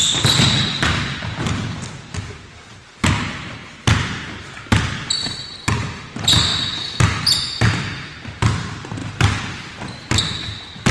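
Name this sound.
basketball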